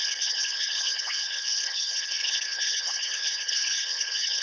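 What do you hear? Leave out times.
Dense night chorus of insects: several high-pitched, pulsing trills layered into one steady, unbroken drone.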